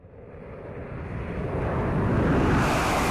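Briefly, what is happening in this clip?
Fighter jets flying past overhead.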